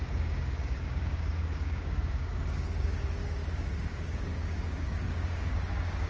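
Steady low rumble of a car being driven, engine and road noise with no distinct events.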